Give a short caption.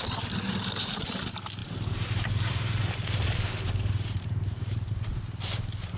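Irregular crunching, snapping and scraping of dry brush and leaves, over a steady low drone.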